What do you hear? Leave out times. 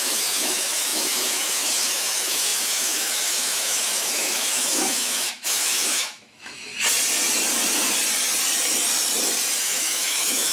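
Compressed-air Schutz (underbody coating) gun spraying rocker panel stone-chip coating from a can: a steady loud hiss of air and spray.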